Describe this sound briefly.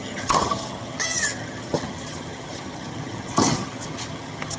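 Tennis racket striking the ball on groundstrokes.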